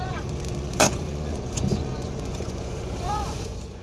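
Car engine running at low speed while parking, a steady low hum, with a sharp click about a second in.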